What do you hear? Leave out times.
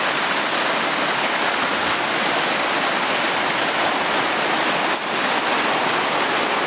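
Mountain stream running high after recent rains, its white water rushing and splashing over boulders and small cascades in a steady rush.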